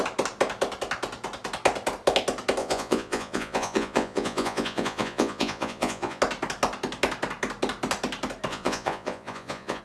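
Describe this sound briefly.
Cupped hands clapping rapidly in a steady rhythm on a person's upper back through a T-shirt: chest percussion over the top of the lungs to loosen phlegm for airway clearance.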